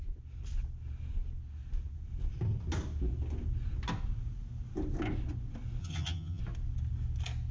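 A series of short, sharp clicks and knocks as the hood of a 9th-generation Honda Civic Si is released and raised, over a steady low rumble. The loudest knock comes about three seconds in.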